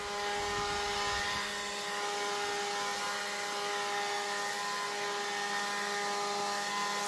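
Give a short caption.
A motor-driven garden leaf machine running with a steady whine and rush of air.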